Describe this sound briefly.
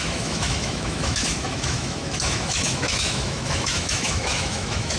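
Antique hit-and-miss stationary engines running, with irregular sharp pops and clicks over a steady low engine rumble.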